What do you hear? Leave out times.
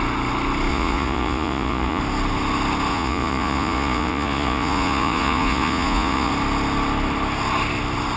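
Suzuki DR-Z400 dual-sport motorcycle's single-cylinder engine running under way, its pitch rising and falling with the throttle, under a steady rush of wind noise.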